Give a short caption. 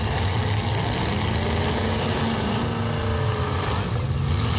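Several demolition derby cars' engines revving hard, the pitch rising and falling over and over above a loud, steady low engine note. A few sharp crashes of metal are heard as cars collide.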